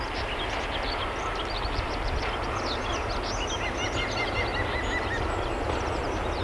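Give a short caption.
Diesel locomotive approaching under power, its engine a steady rumble growing slowly louder. Birds chirp throughout.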